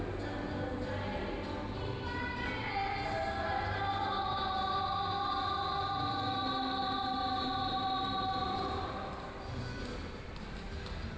Chenggong viaduct, Taoyuan County - Woman is singing
In the bridge below the community center, Sony PCM D50 + Soundman OKM II